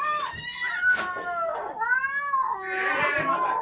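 A cat meowing in a run of about four drawn-out calls that rise and fall in pitch, the last one harsher, heard through a TV's speaker.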